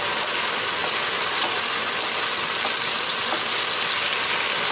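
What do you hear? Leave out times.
Ground beef and onions frying in oil in a pan, a steady sizzle.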